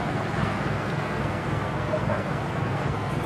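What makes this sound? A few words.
ship engine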